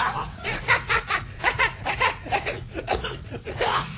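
Two men laughing hard in quick, breathy bursts, several a second.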